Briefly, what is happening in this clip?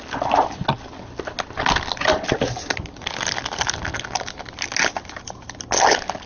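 Foil and plastic wrappers crinkling and tearing as a sealed trading-card box is opened and its foil-wrapped pack pulled apart: an irregular run of crackles.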